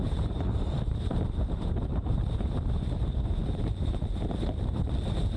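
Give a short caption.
Jeep driving with wind buffeting the microphone, mixed with the steady rush and crackle of tall weeds being shredded by a mower blade rigged to the Jeep's side. A thin, steady high whine runs through it.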